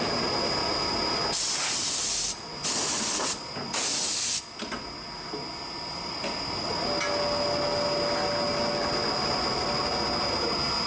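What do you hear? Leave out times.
CNC wood lathe running: a steady machine hum with a constant high whine.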